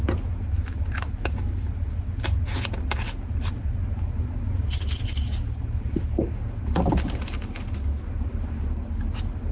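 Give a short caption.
Small plastic bags of diamond-painting drills being handled and opened, with scattered light crackles and ticks.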